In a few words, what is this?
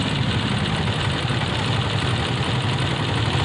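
motorcycle engine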